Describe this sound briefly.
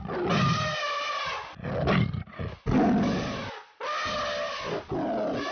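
Monster roars, one after another.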